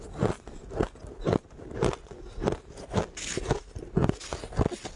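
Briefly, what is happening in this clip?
Close-up crunching of mouthfuls of shaved ice being bitten and chewed: a dense, rapid run of crisp crunches.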